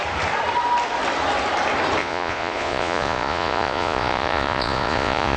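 Footsteps of a group of dancers walking onto a hard sports-hall floor, over the chatter of a crowd.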